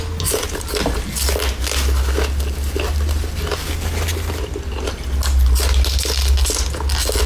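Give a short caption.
Close-miked chewing and biting of braised beef knuckle-bone meat and gristle, with many short, sharp crunches and wet mouth sounds throughout.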